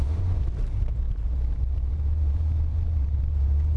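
Car driving over snow-covered ice, heard from inside the cabin: a loud, steady low rumble of engine and tyres as the car slides sideways through the snow.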